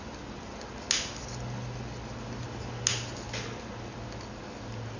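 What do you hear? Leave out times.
Small hand cutters snipping tiny plastic nut-bolt-washer castings off their sprue.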